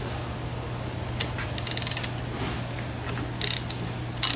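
Ratchet wrench clicking in short runs of quick clicks as it is swung back and forth, loosening flange bolts, over a steady low hum.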